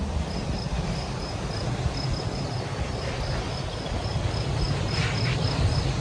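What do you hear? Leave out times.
An insect chirping.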